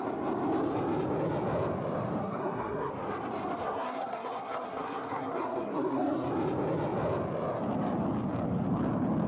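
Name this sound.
jet aircraft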